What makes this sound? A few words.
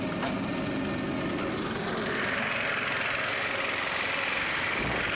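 tractor engine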